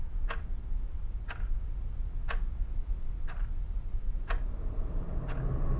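Small plastic alarm clock ticking once a second, six ticks alternating louder and softer. A steady tone and a low hum come in near the end.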